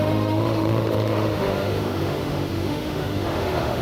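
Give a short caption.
Motorcycle engine running steadily while riding through floodwater, over a constant wash of water noise.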